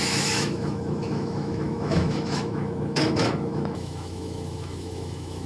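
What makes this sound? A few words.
kitchen tap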